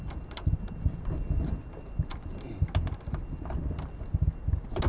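Irregular light knocks and clicks of hands working at the aircraft's wing strut area, over a low wind rumble on the microphone; one sharper click comes near the end.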